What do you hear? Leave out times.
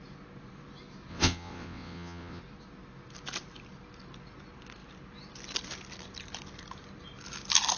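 Raw eggs cracked into a glazed bowl and their shells crushed by hand.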